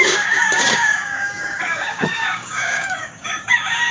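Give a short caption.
Chickens calling.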